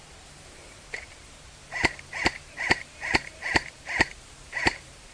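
Airsoft rifle firing single shots close by: a faint shot just over half a second in, then seven sharp shots about two a second.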